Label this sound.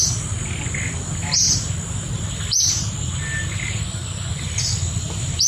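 bird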